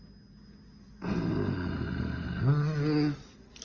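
A man's long breathy exhale starting a little over a second in, turning into a low voiced groan, about two seconds in all.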